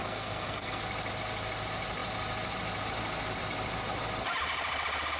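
1987 Yamaha FZR1000's inline-four engine idling steadily. About four seconds in, the throttle is blipped and it revs up sharply and falls back.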